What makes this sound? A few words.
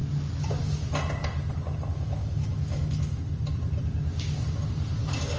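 screwdriver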